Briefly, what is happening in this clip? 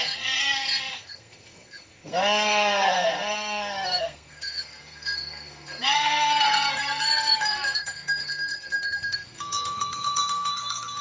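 Young lambs bleating: about nine wavering bleats in four bursts of two or three calls.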